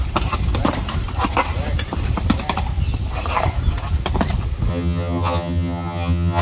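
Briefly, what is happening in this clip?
Iron-shod hooves of a harnessed pair of Friesian horses clopping irregularly on brick paving as they shift and step in place.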